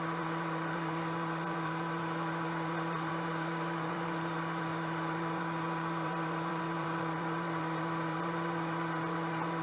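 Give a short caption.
A small electric motor in the airbrush painting setup running with a steady hum and a constant whine.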